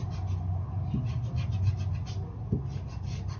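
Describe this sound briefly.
Eraser rubbing back and forth on drawing paper in short, quick strokes, rubbing out pencil guide lines, with a few soft thumps.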